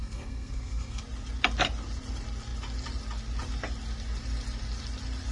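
Diced carrots and pineapple sautéing in a frying pan with a faint sizzle over a steady low hum, and a couple of light clicks about one and a half seconds in as a wooden spoon is set down on its rest.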